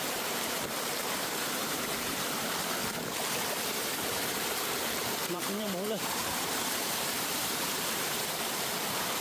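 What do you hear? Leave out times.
Small forest stream rushing over rocks and a little cascade: a steady, loud hiss of running water.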